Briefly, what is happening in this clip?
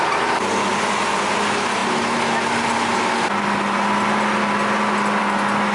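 Unimog truck's engine running as it drives along a gravel track, heard from its open-sided passenger body, together with tyre and road noise.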